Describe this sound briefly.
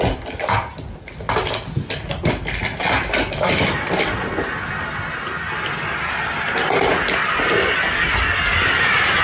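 Asian small-clawed otter knocking and rattling a small plastic basket toy: irregular clicks, taps and clatter.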